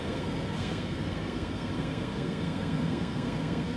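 Steady room noise: a low hum and hiss of ventilation running, with no distinct events.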